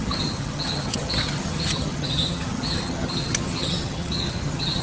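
Cricket chirping in short high-pitched pulses, about two a second, with a few faint snaps as green chilli stems are broken off the plant by hand.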